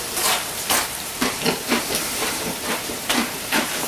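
Hot lard sizzling faintly in a roasting dish of freshly baked toad in the hole, with irregular small crackles and pops.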